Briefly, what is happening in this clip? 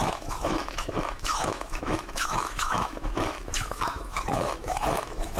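Frozen sweet-ice cubes being bitten and crunched.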